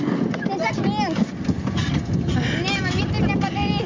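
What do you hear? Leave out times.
A rail handcar rolling along a track, its wheels rattling and clicking on the rails. People's voices and laughter sound over it.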